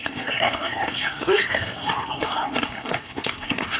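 Birds chirping and calling in quick, repeated short falling notes, with a few sharp taps near the end.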